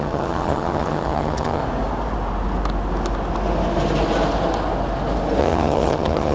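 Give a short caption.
Steady road traffic noise, a continuous rumble with no single vehicle standing out.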